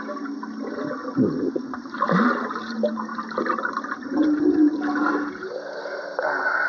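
Pool water bubbling and gurgling, heard underwater, as swimmers dive and stir it. Splashing at the surface near the end.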